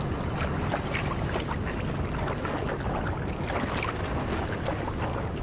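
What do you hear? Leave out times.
Water lapping with many small irregular splashes over a steady low wind rumble.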